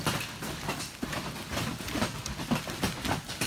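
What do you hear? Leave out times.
Large hailstones pounding a metal barn's roof and walls and hitting the ground outside: a dense, unbroken, loud clatter of countless impacts.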